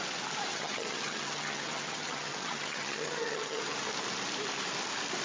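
Steady splashing of a pool fountain's water jet falling into a swimming pool.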